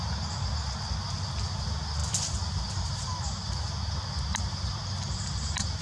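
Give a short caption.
Forest ambience: a steady high insect drone over a low rumble, with three sharp clicks.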